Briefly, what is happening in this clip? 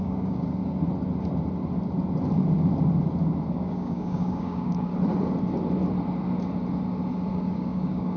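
Inside a Class 158 diesel multiple unit running on the line: the steady drone of the underfloor diesel engine, with one steady hum, over the rumble of the train's running. There are faint clicks now and then.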